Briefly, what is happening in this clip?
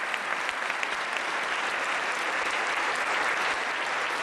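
Audience applauding steadily in a hall.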